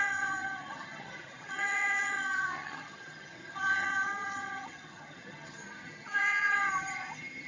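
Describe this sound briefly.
Domestic cat meowing repeatedly.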